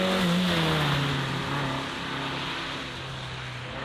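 A Volkswagen Polo slalom car's engine pulling hard, dropping in pitch about half a second in, then running steadier and lower. Under it runs the hiss of its tyres on the wet track.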